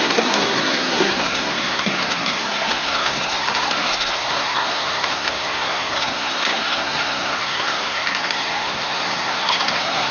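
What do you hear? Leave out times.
HO-scale model train running along its track, a steady running and rolling noise with scattered faint clicks.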